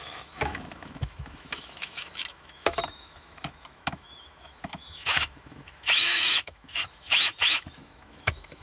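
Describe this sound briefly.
Ryobi One+ cordless drill/driver running in short bursts, driving the screws of the plastic shifter trim plate back in. Scattered sharp clicks and knocks come between the bursts.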